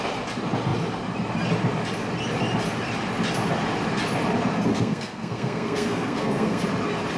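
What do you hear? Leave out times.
Taiwan Railways Chu-Kuang Express carriage gangway at speed: loud, steady wheel-and-rail noise with clickety-clack and many sharp clanks and rattles from the joint between the two cars.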